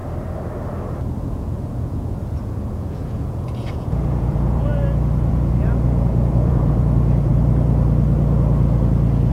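Supercharged 5.8-litre V8 of a 2013 Ford Shelby GT500 idling with a steady low rumble, which gets clearly louder about three and a half seconds in.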